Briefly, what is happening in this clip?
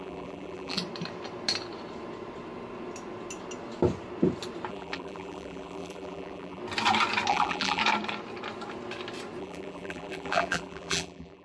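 Tableside clatter of a stainless steel cup of kombucha on ice and a glass bottle.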